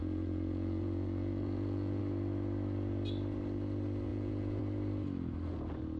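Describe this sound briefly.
Trail motorcycle engine running steadily under way, heard from on the bike.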